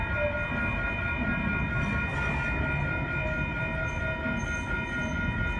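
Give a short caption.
METRO Blue Line light rail trains rolling past at low speed, a steady low rumble throughout, with several steady high tones sounding over it.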